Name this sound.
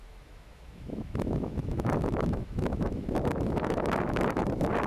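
wind noise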